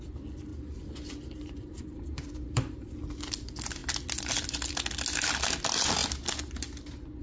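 Foil wrapper of a 2023 Panini Prizm football blaster pack being torn open and crinkled by hand, crackling in quick bursts for a few seconds, loudest a little past the middle. There is a single sharp click about two and a half seconds in, and a faint steady hum underneath.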